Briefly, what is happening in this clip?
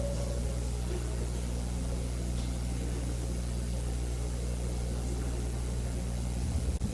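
Steady low hum in the room, with no speech.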